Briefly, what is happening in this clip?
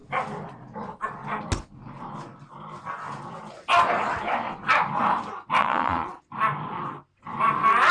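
Several young puppies growling and yipping in rough play, mouthing at a person's hand.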